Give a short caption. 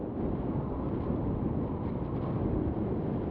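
Wind buffeting a handheld camera's microphone in the airflow of a tandem paraglider flight: a loud, steady, low rumble.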